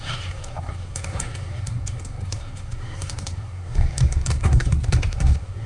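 Typing on a computer keyboard: a run of key clicks over a steady low hum. About three and a half seconds in, heavier low thuds come with the keystrokes for nearly two seconds, the loudest part of the sound.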